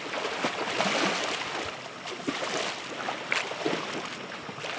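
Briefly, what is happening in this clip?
Running water rushing and splashing, swelling and fading irregularly.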